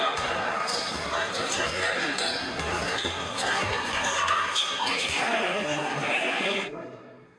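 Live game sound from a high school basketball game in a large gym: crowd voices, a basketball bouncing on the hardwood and short high-pitched sneaker squeaks. The sound fades out in the last second.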